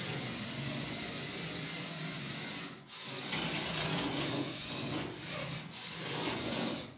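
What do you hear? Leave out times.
Small electric drive motors of a homemade wheeled robot whirring in stop-start bursts as it drives and turns.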